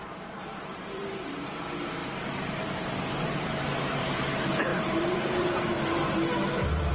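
A steady engine running, heard under faint voices, slowly growing louder; a deep low hum comes in near the end.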